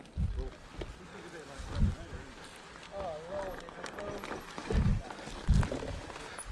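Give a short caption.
Mountain bike riding down a dirt forest trail: a steady rush of tyres and rattle.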